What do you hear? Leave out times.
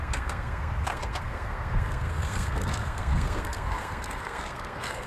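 Wind buffeting the microphone, with scattered light clicks and rattles from a small one-row push corn planter being worked along a row of soil.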